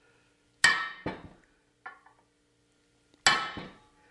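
A hammer strikes a steel socket to drive a needle-bearing sleeve into a CFMOTO Ibex 800T swing arm's pivot bore. There are two sharp, ringing metallic strikes about two and a half seconds apart, with a lighter knock or two between them.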